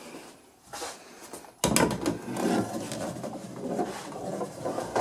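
Clamps knocking and rattling against a wooden clamp rack as they are handled. It is fairly quiet at first, then a dense clatter of small knocks starts about one and a half seconds in.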